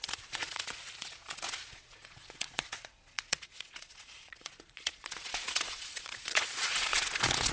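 Thin plastic zip bags of diamond-painting drills and rhinestones crinkling as they are handled, with scattered small clicks. It eases off in the middle and picks up again in the last few seconds.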